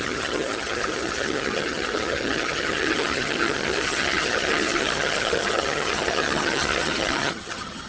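Water trickling steadily through a shallow irrigation ditch between rice paddies. It turns noticeably quieter about seven seconds in.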